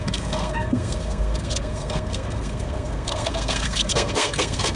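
A greasy roller bearing being scrubbed by hand with a rag in a basin of washing liquid: wet sloshing and squelching with sharp metal clinks, a single clink about a second in and a cluster of clinks and knocks near the end. A low steady rumble runs underneath.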